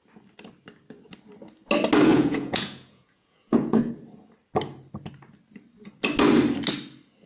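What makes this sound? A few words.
staple gun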